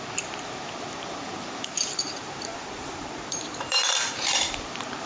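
Small metal piping tips clinking against a metal tin as they are handled and put away: a few light clinks, then a busier run of clinks and rattles about three and a half seconds in, over a steady background hiss.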